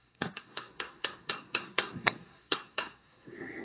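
Claw hammer tapping a small tack into a wooden canvas stretcher frame: about a dozen light, quick taps, roughly four a second, that stop about three seconds in.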